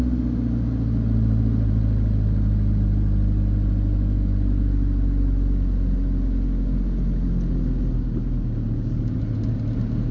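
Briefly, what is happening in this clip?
A vehicle's engine running on the move.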